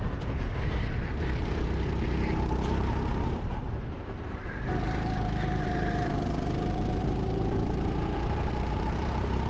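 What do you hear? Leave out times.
Racing go-kart engine heard from onboard at full speed.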